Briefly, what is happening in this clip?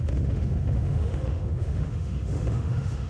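DUB 10-inch car-audio subwoofer, repaired and running in free air without an enclosure, playing loud deep bass at long cone excursion.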